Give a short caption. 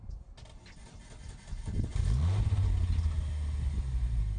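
Saturn Ion's 2.2-litre four-cylinder engine cold-started, heard at its exhaust pipe, which has a silencer fitted.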